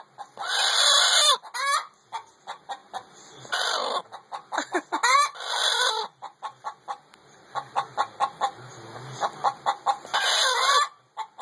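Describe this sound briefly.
Hen clucking and calling over and over while laying an egg.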